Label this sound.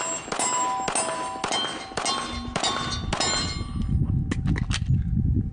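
gunshot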